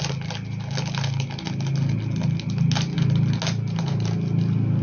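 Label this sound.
plastic wrapper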